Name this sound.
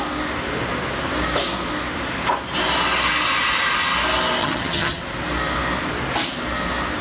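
CNC mill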